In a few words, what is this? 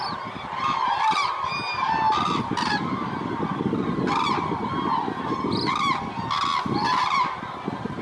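waterfowl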